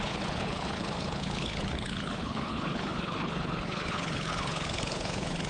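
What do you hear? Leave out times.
An 18 hp super kart's engine running at racing speed, heard from onboard, its pitch rising and falling with the throttle through the lap.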